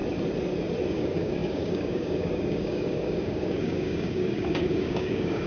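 Steady roar of a commercial gas wok burner under a simmering wok. A couple of light clicks come near the end.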